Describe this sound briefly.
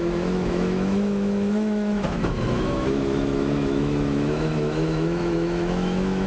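Rally car engine heard from inside the cabin, revving up steadily under load.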